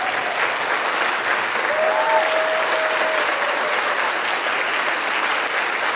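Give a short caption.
Audience applauding steadily, with a few short calls from the crowd rising over the clapping.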